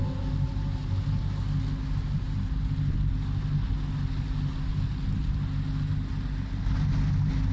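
A small boat's motor running steadily under way, a low hum with water and wind noise, growing louder and rougher about six and a half seconds in.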